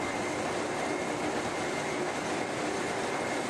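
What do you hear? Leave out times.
GE/Fitchburg horizontal spline and pinion hobber running under power: a steady mechanical drone with a constant hum and a high whine from its drive and gearing.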